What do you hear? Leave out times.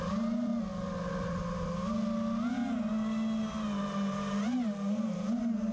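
FPV freestyle quadcopter's brushless motors whining steadily, recorded close up by the onboard camera. The pitch rises and falls briefly several times as the throttle is punched.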